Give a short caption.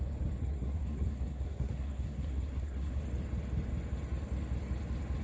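A steady low rumble, with no distinct events.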